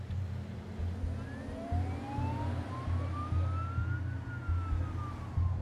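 Ambulance siren wailing: one slow rise in pitch over about three seconds, then a slower fall, over a steady low rumble.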